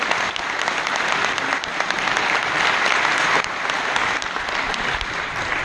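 A group of spectators applauding, with one person's sharp claps close by standing out over the rest.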